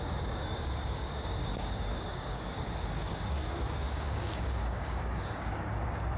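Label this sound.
insects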